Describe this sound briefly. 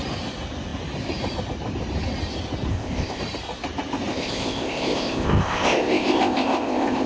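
Norfolk Southern freight train.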